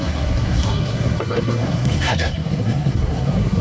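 Steady low rumble of road traffic on a busy street, with snatches of other people's voices in the background.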